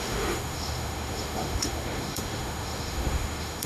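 Click-type torque wrench set to 15 foot-pounds, pulled on motorcycle cylinder head nuts: three sharp metallic clicks, about two seconds in, half a second later, and near the end. Each is the wrench breaking over at its set torque.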